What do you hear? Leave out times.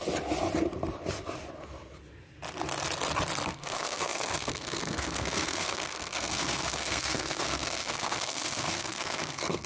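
Clear plastic packaging bag crinkling and crackling as it is handled and pulled about.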